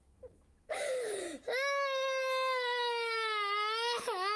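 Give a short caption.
A young child crying loudly in long, high wails.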